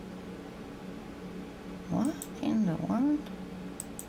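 Domestic cat meowing: a short run of rising-and-falling calls in the second half, over a steady low room hum.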